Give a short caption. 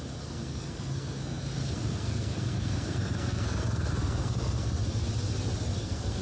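Motor vehicle running.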